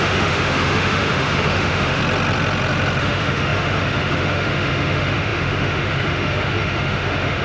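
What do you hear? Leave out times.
A Chevy Silverado 3500's Duramax 6.6-litre V8 turbodiesel idling steadily, fitted with a cold air intake and downpipe.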